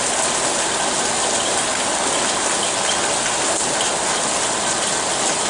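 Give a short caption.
Steady rain, an even hiss without let-up, with a few sharper drop hits standing out now and then.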